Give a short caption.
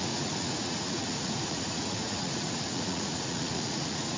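Waterfall spilling over wide stepped rock ledges into a pool: a steady, unbroken rush of falling water.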